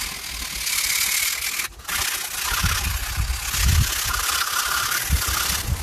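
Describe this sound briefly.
Abrasive paper rubbed by hand over the steel of a Hults Bruk axe head clamped in a vise.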